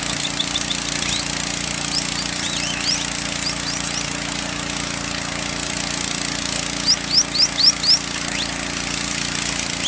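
A small engine-driven pump running steadily, feeding the hissing water spray of a cattle spray race. Runs of short, high, rising chirps cut through it, the loudest a quick series of about five about seven seconds in.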